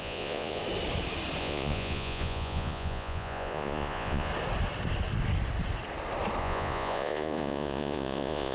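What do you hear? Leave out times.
Strong wind buffeting the microphone over surf breaking on a sandy shore, the gusts rising and falling throughout.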